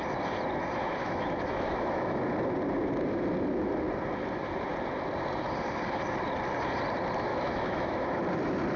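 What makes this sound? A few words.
wind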